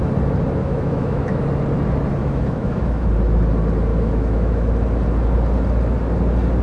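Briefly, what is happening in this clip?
Cab interior of a Scania R450 truck pulling a loaded trailer: the 13-litre six-cylinder diesel and road noise drone steadily at highway speed, the engine note shifting a few times.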